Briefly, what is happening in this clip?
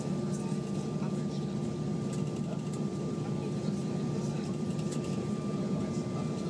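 Cabin noise of an Airbus A320-232 taxiing, its IAE V2500 engines near idle.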